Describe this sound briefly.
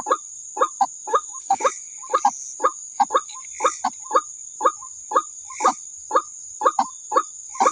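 White-breasted waterhen calling.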